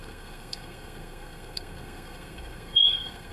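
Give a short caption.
Computer mouse clicking while a slider is worked.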